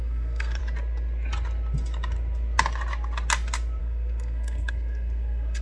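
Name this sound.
screwdriver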